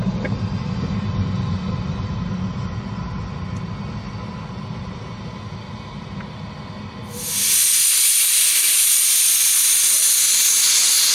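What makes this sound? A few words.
steam locomotive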